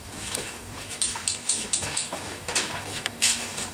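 Footsteps scuffing and crunching on a gritty tunnel floor, an irregular run of short sharp crackles, a few each second.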